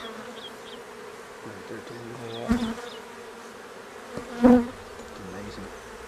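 Honeybees buzzing in a steady hum around an open hive with frames lifted out. Two short louder noises break through, the louder one about halfway through.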